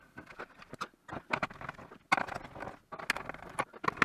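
Screwdriver undoing the small screws that hold a circuit board inside a plastic-cased cutting machine: irregular light clicks, taps and scrapes of metal on screw heads and plastic.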